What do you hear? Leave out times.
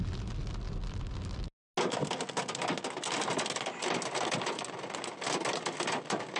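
Low, steady road and engine rumble heard inside a car driving in rain.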